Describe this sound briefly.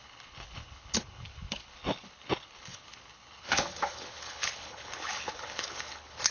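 A few sharp knocks of a tool striking a wooden pole.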